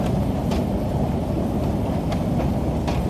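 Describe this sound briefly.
Pakistan Railways GEU-20 diesel-electric locomotive hauling a passenger train.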